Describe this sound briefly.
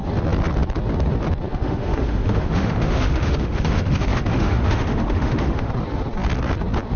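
Express passenger train running at speed, heard from on board: steady rumble of wheels on track with wind buffeting the microphone.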